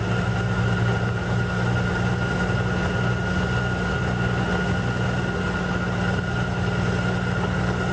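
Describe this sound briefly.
Airmobil 432 pneumatic drilling rig running on compressed air while drilling into the slope. It makes a steady mechanical din with a constant high whine over a low hum.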